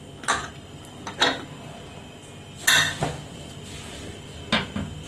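Metal clinks from an aluminium Prestige pressure cooker being handled as its whistle weight is lifted off the steam vent: four separate clinks, the loudest about two and a half seconds in.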